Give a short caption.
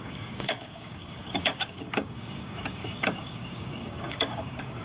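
A thin metal tool scraping and tapping against the hardened-grease-caked steering ball stud of a 1930 Ford Model A front end: a handful of short, sharp, irregular metal clicks.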